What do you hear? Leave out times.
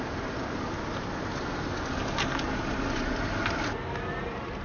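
Car and road traffic noise: a steady rumble of running vehicles with a few faint knocks.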